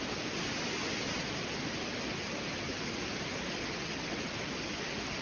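Steady rush of a river flowing over stones.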